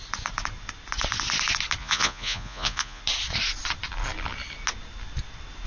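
Handling noise from the handheld camera as it is moved: a quick, irregular run of small scratches and clicks, with one sharper click about four and a half seconds in.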